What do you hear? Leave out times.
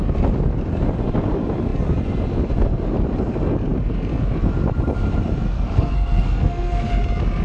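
Loud, steady low rumble of wind buffeting the microphone, mixed with boat engine noise.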